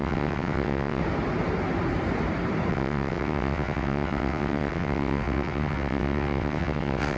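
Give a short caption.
A rubber-tyred Montreal Metro train running through a tunnel, heard from inside the car.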